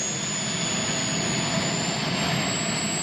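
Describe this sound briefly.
Twin turboprop engines of a radio-controlled scale model FMA IA 58 Pucará in flight: a steady high turbine whine under the propeller drone.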